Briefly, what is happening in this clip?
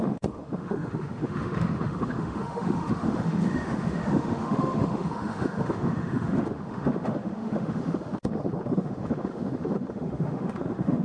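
Wind buffeting the camera microphone, a loud, fluctuating rumble with faint indistinct sounds behind it.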